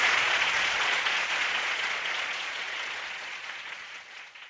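Audience applause, fading steadily away and giving way to silence near the end.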